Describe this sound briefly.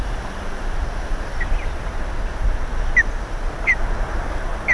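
Osprey calling.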